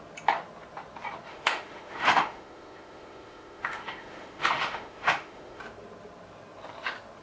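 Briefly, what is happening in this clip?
Hands handling the small plastic and paper parts of a rubber-band-powered model plane kit.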